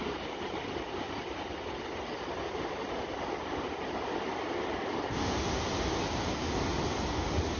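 Ocean surf breaking on a beach, a steady rush, with wind rumbling on the microphone; the rumble and hiss step up suddenly about five seconds in.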